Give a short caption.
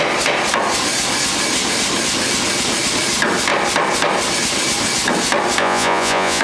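Sahinler pneumatic power hammer running steadily.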